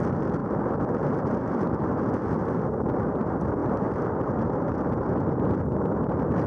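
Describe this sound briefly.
Strong wind blowing across the microphone: a loud, steady low rush with no break.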